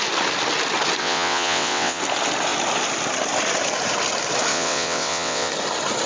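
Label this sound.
rushing water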